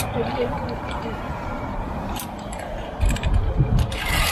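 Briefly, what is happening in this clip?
Via ferrata carabiners clinking and scraping against the steel safety cable and iron rungs as a climber moves along the rock face: irregular sharp metallic clicks through the whole stretch.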